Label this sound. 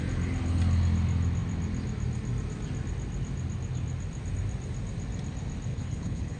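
engine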